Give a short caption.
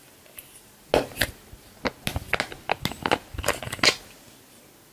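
Plastic BB cream tube handled in the hands.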